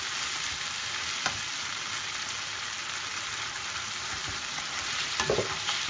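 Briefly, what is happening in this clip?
Spiced tomato curry paste sizzling and frying in a karahi wok, stirred with a spoon that scrapes and knocks against the pan. A steady hiss runs throughout, with scattered sharp clicks from the spoon hitting the pan.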